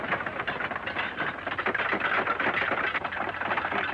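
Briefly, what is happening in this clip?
Noisy clattering commotion of a crowd of men scrambling over benches to the mess tables, with many sharp knocks and a continuous din.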